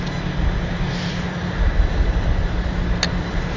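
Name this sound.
rumble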